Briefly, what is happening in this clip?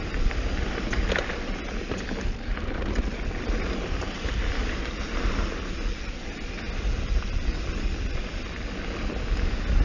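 Wind buffeting an action camera's microphone as a mountain bike rolls down a dirt singletrack, a steady low rumble with tyre noise and a few sharp clicks from the bike.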